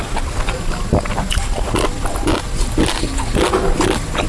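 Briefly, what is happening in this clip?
A person chewing and crunching food with many short, wet clicks.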